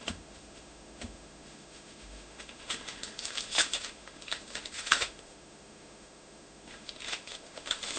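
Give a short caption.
Foil wrapper of a Topps High Tek baseball card pack crinkling and tearing as it is handled and opened.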